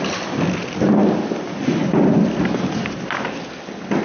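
Several people sitting back down on chairs at folding tables: chairs shifting and bumping, with rustling. There are louder thuds about one and two seconds in and a sharp click near the end.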